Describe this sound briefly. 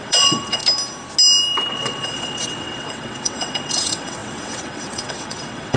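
A steel ratchet and socket clinking against metal in an engine bay as they are fitted onto a bolt.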